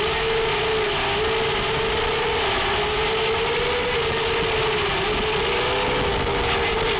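FPV quadcopter's brushless motors and propellers whining steadily, the pitch wavering up and down a little with the throttle, over a steady hiss.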